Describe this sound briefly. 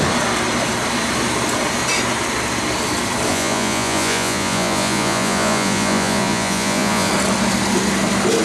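Gas blowtorch running with a steady, loud rushing hiss while searing salmon nigiri, over a low steady hum.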